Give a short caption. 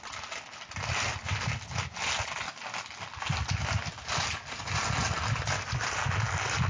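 Clear plastic bag of small building bricks crinkling as it is handled and worked open, with the loose plastic pieces inside clattering together in a dense run of small clicks.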